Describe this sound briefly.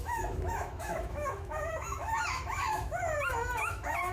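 Three-week-old American bully puppies whimpering and yelping in many short, rising-and-falling cries.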